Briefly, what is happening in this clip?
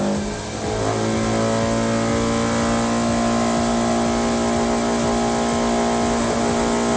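Electric motor of a home-built cotton candy machine spinning up the spinner head.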